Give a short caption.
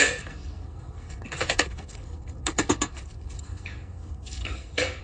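Gloved hands working a rubber steering-rack dust boot back over a Mustang's inner tie rod: scattered short rubbing and clicking sounds, in small clusters, over a low steady hum.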